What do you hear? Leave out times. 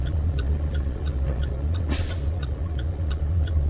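Semi truck's MaxxForce 13 diesel engine running low and steady as the truck rolls slowly, heard from inside the cab.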